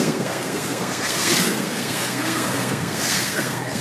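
Water washing past a small boat's hull, with wind on the microphone. Three brief hissing splashes come as dolphins surface alongside.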